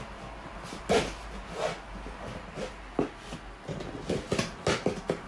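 A cardboard shipping box being handled and its packing tape cut with a small blade: scattered knocks, taps and scratches against the cardboard, the sharpest about a second in and about four and a half seconds in. A brief low thump right at the start.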